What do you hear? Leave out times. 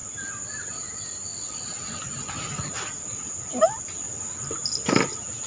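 Steady high-pitched drone of insects.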